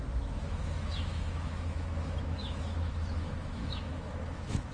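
Outdoor ambience: a steady low rumble with short, faint bird chirps repeating about once a second, and a single click near the end.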